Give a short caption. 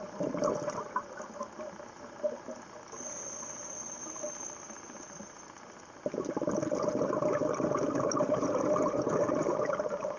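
A scuba diver's regulator breathing heard underwater.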